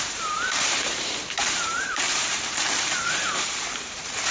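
Sharp chops of a blade cutting into bamboo, several strikes at uneven intervals. A bird repeats a short rising-and-falling whistled call about every second and a half.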